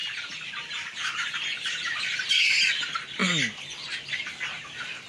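A flock of young kampung chickens, about eight weeks old, peeping and squawking as they feed, with one loud squawk about halfway through and a call that falls steeply in pitch just after it.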